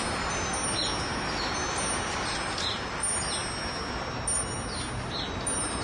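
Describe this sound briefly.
Wind chimes ringing continuously, their high tones overlapping and sustaining over a steady hiss, with short bird chirps scattered throughout.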